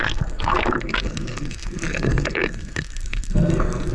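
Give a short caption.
Underwater sound picked up inside an action camera's waterproof housing as a freediver swims: bubbles and rushing water, broken by irregular pops and clicks.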